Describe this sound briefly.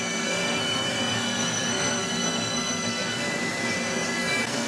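Mori Seiki mill-turn CNC machining center running: a high whine of several tones holds steady.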